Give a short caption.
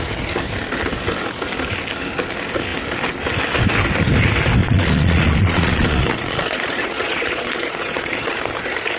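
Wind rushing over a phone's microphone while riding a bicycle, with faint clicking from the bicycle chain.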